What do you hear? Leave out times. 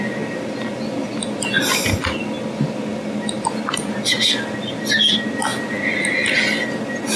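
Scattered computer mouse and keyboard clicks, with a few soft, brief hissing sounds between them.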